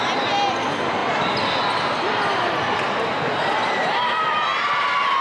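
Hubbub of many voices chattering and calling in a large hall, with a ball bouncing on the court floor.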